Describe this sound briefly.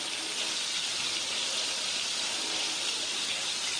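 Two horse mackerel frying in hot oil in a steel wok: a steady sizzle that does not let up.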